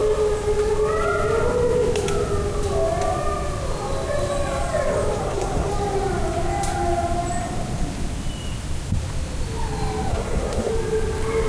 Wolfes howl howling Wolf Pack heulen
Pack, Wolf, Wolfsrudel, Wolves, howl, howling